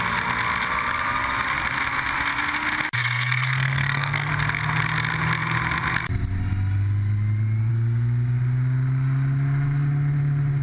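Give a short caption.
Onboard sound of a sport motorcycle ridden hard on a race track.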